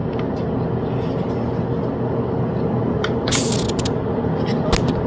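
Low steady hum with a few faint ticks, then one sharp click about five seconds in, as the fluorescent light fixture is switched back on to restart its end-of-life tube.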